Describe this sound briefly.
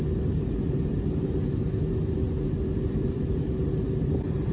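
Cabin noise of an Airbus A320 airliner in flight: a steady rumble of the engines and the air rushing past, with a steady hum.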